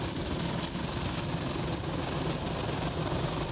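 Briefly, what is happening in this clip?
Automatic car wash working over the car, heard from inside the cabin: a steady hiss of water spray over a low rumble.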